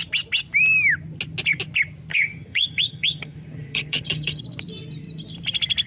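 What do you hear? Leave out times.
Greater green leafbird (cucak ijo) singing: loud bouts of fast rattling trills of rapidly repeated high notes, broken by single sharp notes and falling whistles.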